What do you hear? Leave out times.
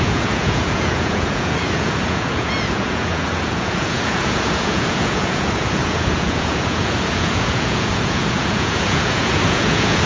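Ocean surf breaking and washing up the beach in a steady rush, with wind gusting on the microphone.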